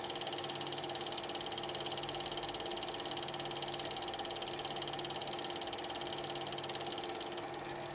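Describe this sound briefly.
8mm film projector running: a rapid, even mechanical ticking from the film-advance mechanism over a steady motor hum.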